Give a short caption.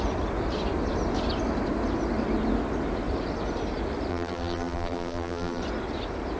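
Jet noise from an Airbus A380's four Rolls-Royce Trent 900 turbofans as it lands and rolls out on the runway.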